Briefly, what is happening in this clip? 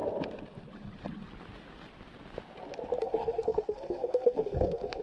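Muffled underwater sound from a camera held below the surface.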